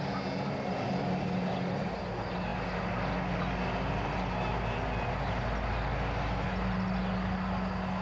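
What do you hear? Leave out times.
Footsteps on soft garden soil fading as the walker moves away.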